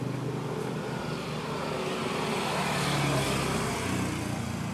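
A road vehicle passing by, its engine and tyre noise swelling to a peak about three seconds in and then fading.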